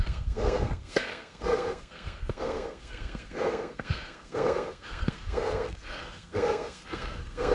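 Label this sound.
breathing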